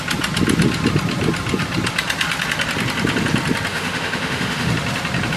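Single-cylinder Kubota ZT-series diesel engine of a two-wheel walking tractor idling with a rapid, even knocking beat.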